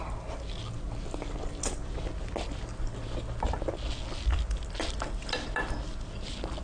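Close-up chewing and mouth sounds of a person eating rice with pork Bicol express, with a few short sharp clicks now and then from the spoon and fork or the mouth.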